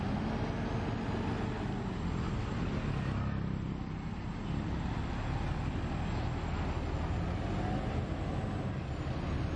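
Mercedes-Benz OH 1626 coach's six-cylinder turbodiesel working hard up a steep incline as the bus passes and pulls away, its engine pitch rising and falling. The owner says the engine is not yet fully healthy and still short of power on the climb, and is still to be tuned.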